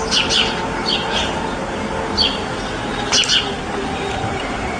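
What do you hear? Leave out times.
House sparrow chirping.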